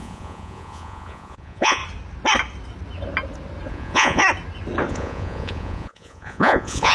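A dog barking: two short barks about two seconds in and two more about four seconds in, each pair about half a second apart. Near the end a louder, longer sound begins.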